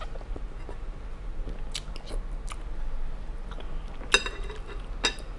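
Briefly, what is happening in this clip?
Close-miked chewing of spicy instant noodles.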